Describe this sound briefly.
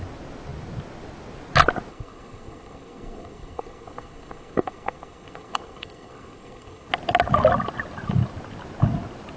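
Scattered underwater clicks and knocks from a freediver's gear, heard through an action camera's housing.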